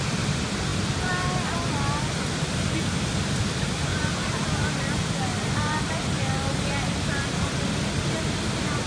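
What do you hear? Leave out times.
Steady rushing of water pouring down a wide stepped cascade fountain, an even roar of falling water that never changes.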